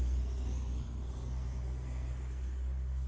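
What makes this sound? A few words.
traffic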